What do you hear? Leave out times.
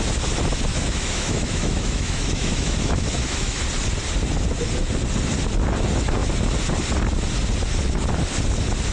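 Rough seas breaking over a container ship's deck: a loud, steady rush of surf and water washing across the deck, with wind buffeting the microphone.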